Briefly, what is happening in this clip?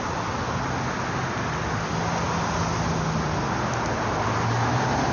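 Road traffic: cars driving past on a street, a steady rush of tyre noise with low engine hum that swells and fades several times.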